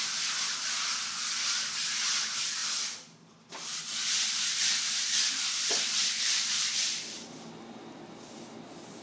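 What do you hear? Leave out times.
Hand sanding a painted interior wall: sandpaper rubbing on the wall surface in quick back-and-forth strokes, in three long spells broken by two short pauses.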